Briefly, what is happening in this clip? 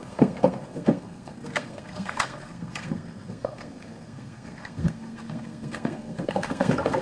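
Black bear cubs scrambling and wrestling on a corrugated plastic culvert pipe: irregular knocks, scratches and scuffles, coming in busy clusters.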